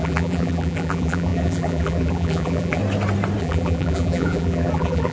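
Close-miked chewing: soft, irregular wet mouth clicks of someone eating, over a steady low hum.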